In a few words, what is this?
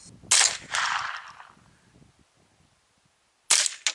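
rifle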